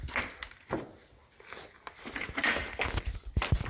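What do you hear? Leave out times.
Camera handling noise against rock: irregular scrapes, rustles and knocks as the camera is pushed into a narrow gap in the mine wall.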